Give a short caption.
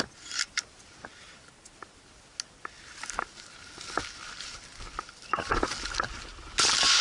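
Footsteps crunching through dry grass and brush.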